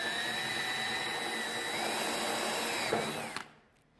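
Power drill boring a hole through an aluminium storefront frame: a loud, steady motor whine that edges up in pitch about two seconds in, then stops about three and a half seconds in.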